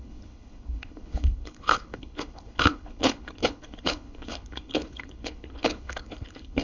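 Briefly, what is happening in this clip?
A person chewing food close to the microphone.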